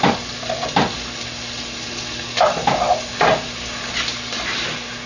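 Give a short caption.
Chopped onion, celery and carrots sizzling softly as they sauté in a cast-iron Dutch oven.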